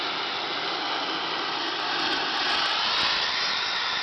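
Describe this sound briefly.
Sandblaster nozzle blasting the painted numbers off Pere Marquette 1225's steam locomotive cab.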